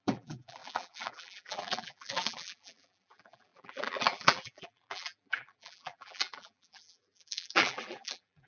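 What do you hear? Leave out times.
Plastic shrink wrap and packaging on a sealed trading-card box being cut with scissors and torn open, crinkling and tearing in irregular bursts with short pauses between them.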